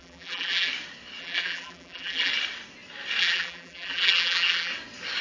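Bearing carriage of a homemade CNC linear rail rolling along an aluminium angle rail, pushed back and forth by hand: a rattling rumble that swells and fades with each pass, about six passes roughly a second apart.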